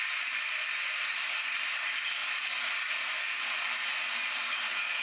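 Crowd noise in a full basketball hall during play: a dense, steady din of spectators with a clattering, clicking texture, briefly dipping near the end.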